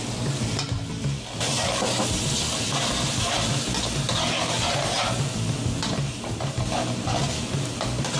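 Shrimp and chicken pieces sizzling in tamarind sauce in a metal wok, while metal tongs stir and scrape against the pan. The sizzle grows louder a little under one and a half seconds in.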